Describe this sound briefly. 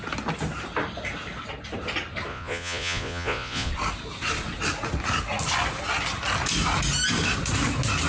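Dogs at a metal pet gate whimpering.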